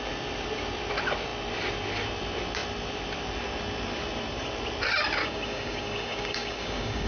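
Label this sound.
bird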